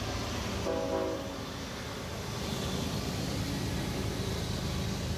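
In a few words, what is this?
freight train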